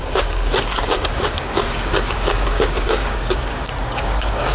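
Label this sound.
chewing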